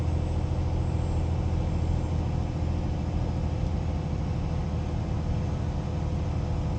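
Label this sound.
car interior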